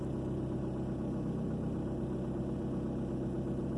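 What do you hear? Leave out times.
2003 Ford Focus four-cylinder engine idling steadily at about 1,150 rpm, heard from inside the cabin, with a few light clicks as the handheld OBD2 scanner's buttons are pressed.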